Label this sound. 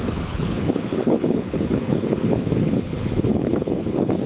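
wind noise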